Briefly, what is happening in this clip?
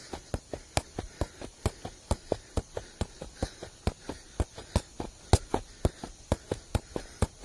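A football being juggled keepy-uppy style.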